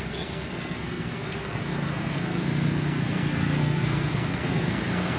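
Road traffic noise with a motor vehicle's low engine hum, which grows louder from about one and a half seconds in.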